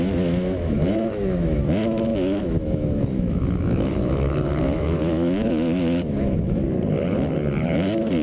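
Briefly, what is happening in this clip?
Motocross bike engine heard from on board, revving hard and falling back over and over as the rider works the throttle and gears.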